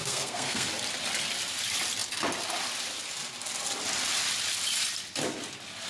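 A large mass of mussel shells clattering and rattling as they are stirred with a long metal paddle in a stainless steel braising pan, with two sharper knocks of the paddle a few seconds apart.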